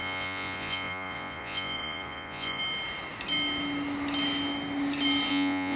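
Level-crossing warning bell ringing, one ringing strike about every second, signalling that the crossing is closing. About halfway in, a steady low hum comes in under the strikes.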